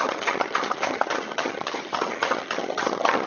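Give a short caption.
Audience applauding, many hands clapping together.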